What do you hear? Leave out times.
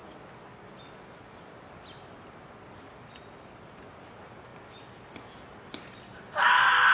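Steady open-air background noise while a hammer thrower spins.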